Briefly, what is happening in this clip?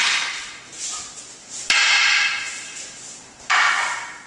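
Wooden practice swords (bokken) striking together.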